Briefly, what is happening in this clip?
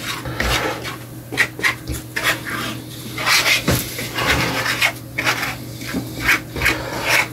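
A small scrap spreader scraping and rubbing wood glue across a fibreboard strip in many short, irregular back-and-forth strokes.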